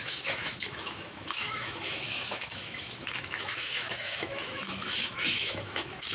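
Close-up eating sounds of people chewing chicken with their mouths open: wet chewing and lip smacking in many short, irregular clicks.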